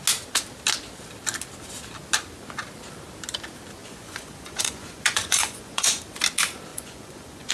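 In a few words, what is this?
plastic parts handling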